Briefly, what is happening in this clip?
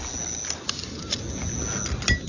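Crickets trilling steadily.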